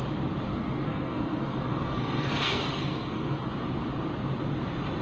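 Car cabin noise while driving: a steady engine hum and road rumble heard from inside the car, with a short hiss about halfway through.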